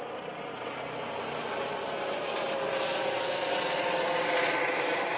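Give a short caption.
Airbus Helicopters H135 twin-engine helicopter in flight, growing steadily louder as it approaches, with several steady tones over a rushing noise.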